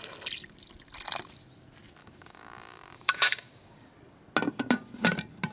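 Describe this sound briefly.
Water poured from a glass jug into a pressure cooker.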